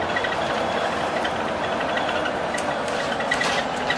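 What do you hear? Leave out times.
Alexander Dennis Enviro400 Hybrid double-decker bus, with a BAE Systems hybrid drivetrain, heard from the upper deck while under way: a steady drone of drivetrain and road noise, with scattered clicks and rattles from the bus's fittings.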